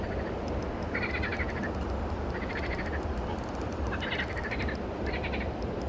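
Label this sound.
frog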